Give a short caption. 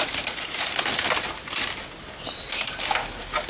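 Split bamboo strips clattering, rustling and knocking in irregular clusters as they are handled and woven into a bamboo fence. A steady high insect drone runs behind.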